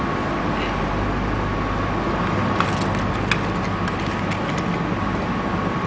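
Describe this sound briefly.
A steady low hum and rushing background drone with a thin steady tone, broken by a few sharp clicks.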